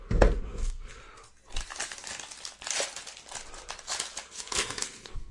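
Plastic foil wrapper of a Prizm football trading card value pack crinkling in quick irregular bursts as gloved hands crumple and tear it open.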